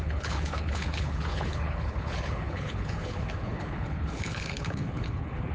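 Gritty granular bonsai substrate being handled and dropped into a wooden training box around a tree's roots, giving many small crackling clicks. A steady low rumble runs underneath.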